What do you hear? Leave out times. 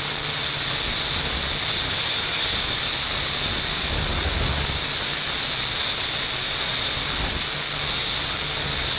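Udi U818A quadcopter's motors and propellers whining, heard very loud and close through its onboard camera's microphone: a steady high whine over a hissing rush.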